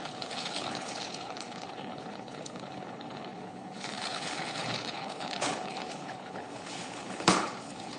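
Surgical suction tube aspirating blood and fluid from an open nasal wound, a steady sucking hiss with crackling, stronger about halfway through. Two sharp metal instrument clicks, the louder near the end.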